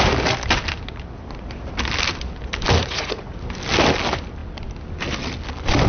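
Plastic bait bags crinkling and knocking against a clear plastic storage tote as they are handled and packed, in a string of irregular rustles and sharp taps.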